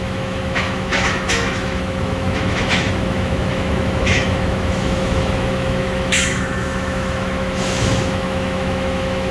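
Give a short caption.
Large steel circular saw blade being handled.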